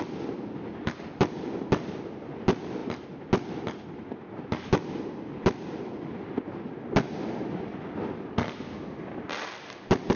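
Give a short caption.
Evolution Fireworks Rambam 3.0 firework cake firing its shots in steady succession.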